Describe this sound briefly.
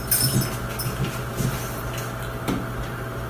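Small props handled on a tabletop.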